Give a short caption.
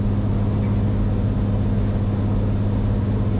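Cirrus SR20's piston engine and propeller running steadily, heard inside the cockpit as a loud, even drone.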